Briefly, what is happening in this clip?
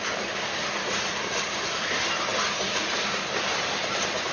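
Freight train of covered hopper cars and tank cars rolling past at a steady speed: the steel wheels clack over the rail joints above a continuous rumble.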